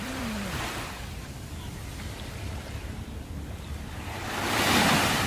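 Small waves lapping on a sandy beach, with a gentle wash about half a second in and a larger wave breaking and washing up the sand about four and a half seconds in, the loudest moment.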